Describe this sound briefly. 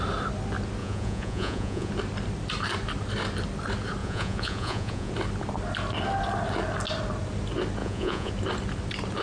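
A person eating close to the microphone, with steady biting and chewing and many sharp, irregular crunches from a crisp raw beef and liver salad.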